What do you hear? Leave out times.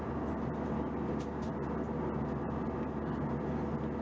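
Steady cabin noise of an Airbus A320-214 in cruise: the rush of air along the fuselage and the drone of its CFM56-5B engines, with a steady low hum.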